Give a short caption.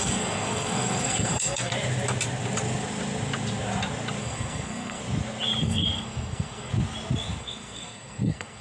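Hand wrench working bolts on a Yamaha Mio scooter's underside during disassembly.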